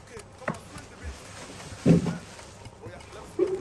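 Handling noise of groceries in a cardboard box: rustling, with a sharp click just under a second in, as a plastic-wrapped pack of toilet rolls is lifted out. A brief vocal sound comes a little after two seconds in.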